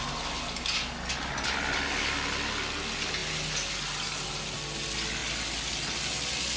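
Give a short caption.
Radio-controlled toy excavator's electric motors whirring steadily as it digs in sand.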